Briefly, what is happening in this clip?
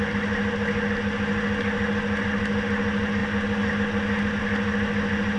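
Washing machine running with its drum turning, heard from inside the drum: a steady motor hum over a fast, even rumble.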